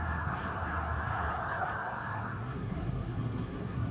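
A siren-like wailing sound with a low hum beneath it, cutting off about two-thirds of the way through and leaving a steady background rumble.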